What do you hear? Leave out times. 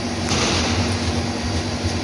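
A small cardboard box being handled and opened.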